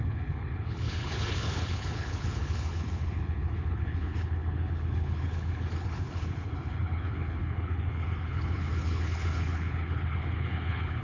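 Small waves lapping on a sandy shore over a steady low rumble, with one wash a little louder about half a second in.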